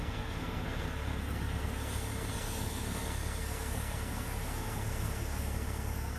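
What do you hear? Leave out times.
Semi-truck diesel engines giving a steady low rumble as the tractor-trailers pull away one after another.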